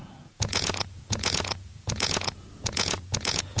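Percussive sample loop playing from a Roland SP-404MKII sampler: a string of short, hissy percussion hits in an uneven, clustered rhythm over a faint low hum.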